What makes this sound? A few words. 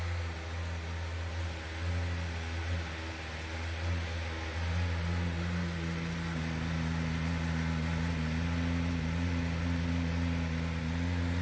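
motorcycle engine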